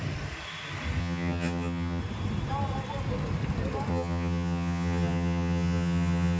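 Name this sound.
street traffic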